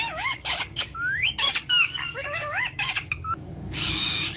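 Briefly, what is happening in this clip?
Indian ringneck parakeet chattering and squawking in quick wavering, rising calls, mixed with sharp clicks of its beak on a plastic mirror frame.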